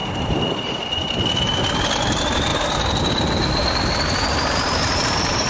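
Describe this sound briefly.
English Electric Class 40 diesel locomotive D213 passing close by under power.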